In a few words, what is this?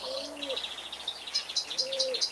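finch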